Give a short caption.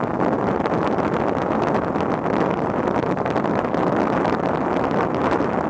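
Steady wind buffeting the microphone aboard a moving cruise boat, with the low rumble of the boat and water underneath.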